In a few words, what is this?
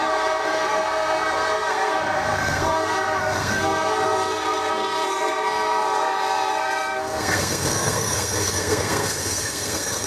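freight train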